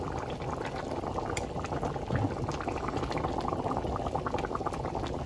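A pot of red palm oil soup bubbling steadily at the boil, with many small pops from the bubbles breaking.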